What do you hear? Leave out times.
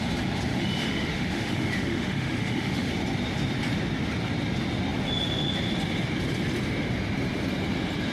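Container freight train's flat wagons rolling past close by: a steady rumble of steel wheels on the rails, with a few brief high wheel squeals now and then.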